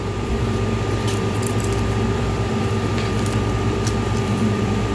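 Steady low background hum with a few faint, short clicks and clinks of a beaded metal chain necklace being handled.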